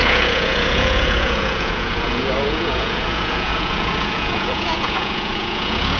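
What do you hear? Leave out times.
A vehicle engine idling under a steady yard din, mixed with voices.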